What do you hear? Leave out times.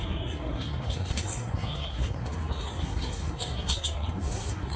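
Small songbirds chirping rapidly and continuously, many short calls overlapping, over a steady low background rumble.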